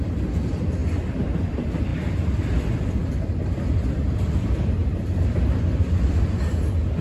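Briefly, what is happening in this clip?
CSX intermodal freight train's cars, loaded with double-stack containers and trailers, rolling past: steel wheels running on the rails in a steady low noise that holds throughout.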